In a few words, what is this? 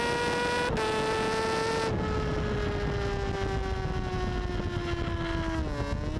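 motorcycle engine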